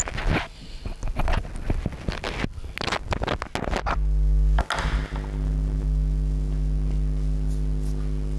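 A quick run of irregular knocks and clicks for about four seconds, then a steady low hum that holds on.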